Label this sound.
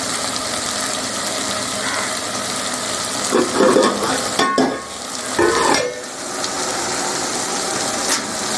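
cooking pot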